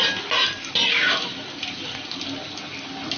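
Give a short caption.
Hot fried teri Medan anchovies scraped off a metal spatula and pan onto raw sambal ingredients.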